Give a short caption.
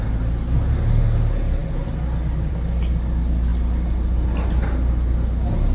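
Hand-eating from metal plates: fingers mixing rice and curry.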